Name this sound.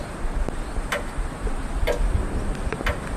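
clock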